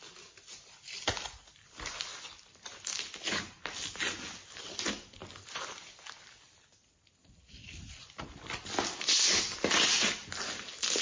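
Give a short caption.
Hands squeezing, stretching and folding a large lump of red slime mixed with clay.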